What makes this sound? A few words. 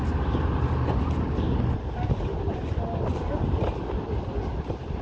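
road traffic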